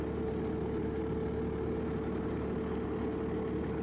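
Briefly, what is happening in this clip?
Bobcat T650 track skid steer's Kubota V3307 turbo diesel running as the loader drives and turns.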